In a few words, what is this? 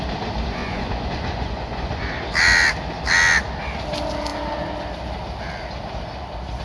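train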